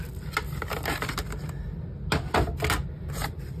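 Clear acrylic cutting plates and a plastic embossing folder being handled and pulled apart: a few light clicks, then a quick cluster of sharp plastic clacks a little past halfway.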